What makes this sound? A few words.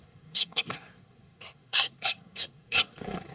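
finch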